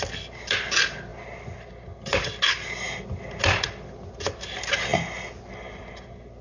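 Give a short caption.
Small kitchen knife chopping cucumber into small chunks on a cutting board: irregular sharp knocks of the blade through the cucumber onto the board.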